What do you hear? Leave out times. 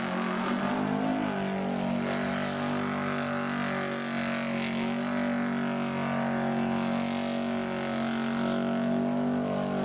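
A van's engine held at high revs through a long burnout, its rear tyres spinning against the track surface. The engine note stays nearly constant, with small dips and recoveries, over a dense hiss of tyre noise.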